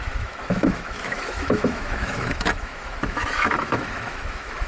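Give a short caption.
A single wooden paddle stroking through river water beside a small wooden boat.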